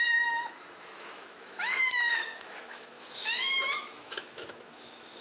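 Domestic cat meowing three times, short high-pitched meows about a second and a half apart, the later two rising in pitch, with a few light clicks between them.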